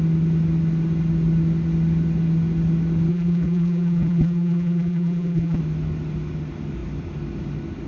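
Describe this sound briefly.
Boeing 737-800 jet engines (CFM56-7B) running with a steady drone and low rumble.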